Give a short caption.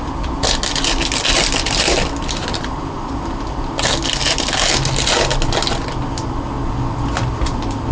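Plastic wrapping on trading card boxes and packs being torn open and crumpled by hand: soft, irregular bursts of crinkling and tearing, with sharp clicks in between.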